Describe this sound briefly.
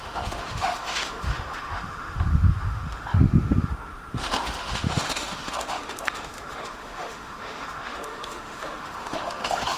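Two dogs playing together, with scuffling paws and dog sounds coming in irregular bursts, over a steady faint high hum.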